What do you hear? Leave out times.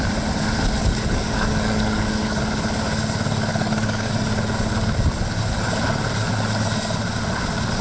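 Puma-type twin-turbine military helicopter hovering low, its rotor and engines running steadily, with a constant high turbine whine over the rotor noise.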